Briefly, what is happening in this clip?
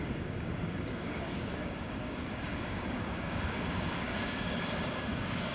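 Jet engines of a Boeing 747 airliner on low final approach and landing: a steady rushing roar.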